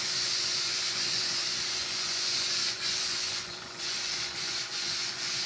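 Compressed-air spray gun with a cup underneath hissing steadily as it sprays finish onto a wooden cabinet, letting up briefly about three and a half seconds in.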